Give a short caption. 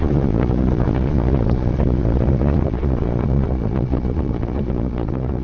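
Outboard motor of a small fishing boat running under way.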